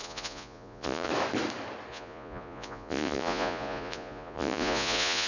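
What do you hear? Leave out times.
A large-bore 50-shot firework cake firing shot after shot.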